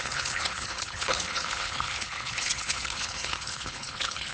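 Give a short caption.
Eggs frying in hot bacon fat in a cast-iron skillet.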